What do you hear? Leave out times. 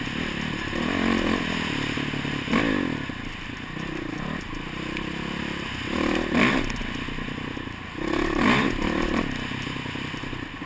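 Dirt bike engine heard from a helmet-mounted camera.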